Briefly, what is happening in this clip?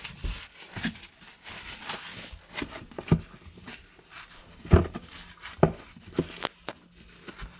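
Scattered knocks, taps and rubbing from a plastic reptile tub being handled and wiped down with paper towel.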